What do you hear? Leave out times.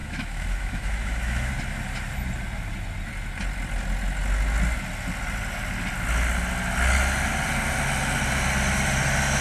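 Tractor engines running steadily.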